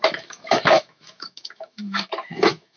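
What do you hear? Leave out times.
Manual die-cutting machine being hand-cranked: the handle turns and the cutting plates run through the rollers, giving a series of irregular clicks and knocks.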